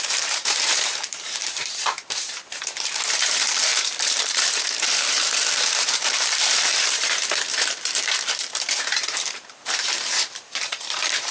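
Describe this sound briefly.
Clear plastic bag crinkling and rustling as hands handle and open a bag of plastic kit parts: a steady run of small crackles with a few brief pauses.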